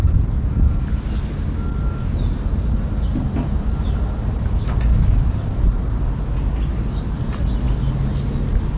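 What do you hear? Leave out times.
Outdoor yard ambience.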